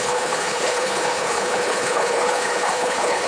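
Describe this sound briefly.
Abrasive chop saw cutting through steel bar stock: a loud, steady grinding with a high whine.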